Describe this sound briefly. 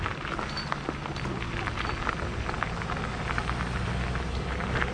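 Tyres rolling slowly over a gravel road, giving a steady crackle of small stones popping under them over a low rumble.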